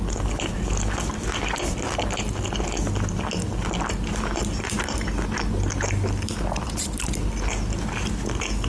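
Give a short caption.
A person chewing sushi rolls, with many small wet clicks and smacks at an irregular pace.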